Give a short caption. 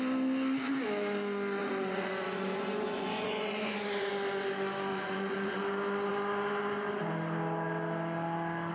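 Racing pickup truck engines at full throttle.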